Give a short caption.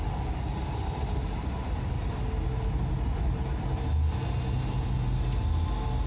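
Dubai Metro train running along elevated track, heard from inside the car: a steady low rumble of wheels on rail with a faint steady whine and a few light clicks.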